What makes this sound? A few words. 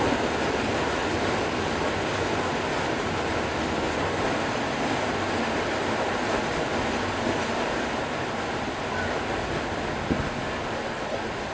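boat wake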